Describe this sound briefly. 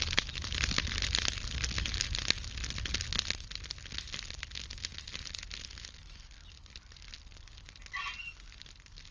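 A few light wooden knocks as small sticks are set down.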